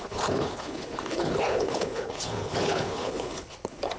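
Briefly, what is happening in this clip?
Scattered clicks, scrapes and knocks of a water pipe fitting being screwed up and tightened by hand against a stone wall.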